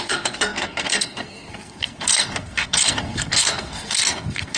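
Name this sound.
ratchet wrench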